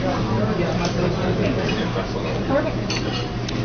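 Diner background of dishes and cutlery clinking, with a couple of sharp clinks near the end, under low chatter from other diners and a steady low hum.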